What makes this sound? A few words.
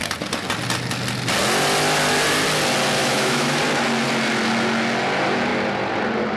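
drag car engine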